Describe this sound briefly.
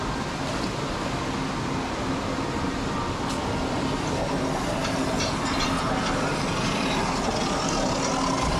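Log flume boat moving through its water channel and onto the lift hill.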